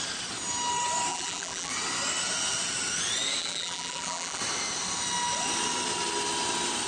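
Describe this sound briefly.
A high-pitched motor whining steadily, its pitch rising and falling several times.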